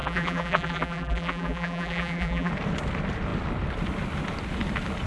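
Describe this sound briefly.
Riding a mountain bike along a gravel dirt trail: wind noise on the microphone, with the tyres crunching over the gravel and many small irregular clicks and rattles.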